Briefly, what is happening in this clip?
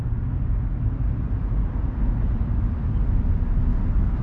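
Street ambience: a steady low rumble of road traffic.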